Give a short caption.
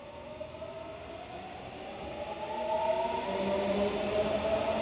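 A Nagoya Municipal Subway 6000 series train's original Toshiba GTO-VVVF inverter whining as the train accelerates away from the platform. Several tones rise in pitch together and grow louder along with the running noise of the cars. This is the equipment not yet replaced by the renewal.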